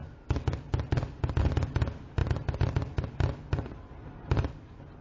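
Fireworks going off in a rapid string of sharp bangs and crackles that stops about four and a half seconds in.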